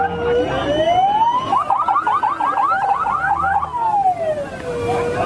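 Police vehicle siren wailing, its pitch sweeping slowly up and then back down, with a burst of about ten rapid yelps around the middle.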